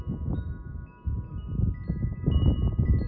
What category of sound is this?
Sound effects > Objects / House appliances